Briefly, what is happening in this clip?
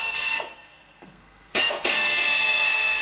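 Hand-held drill boring holes in an aircraft's aluminium skin.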